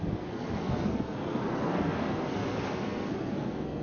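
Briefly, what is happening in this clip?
Ocean surf breaking and washing up the sand, a steady rush that swells and eases as each wave comes in. Wind buffets the microphone.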